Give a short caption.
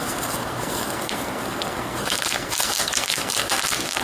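Plastic packaging of a Popin Cookin candy kit crinkling in several bursts as a packet is torn open and handled.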